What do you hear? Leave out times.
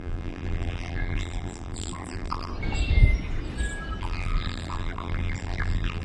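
Tui singing.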